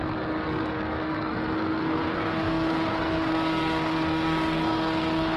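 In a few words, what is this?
model aircraft motor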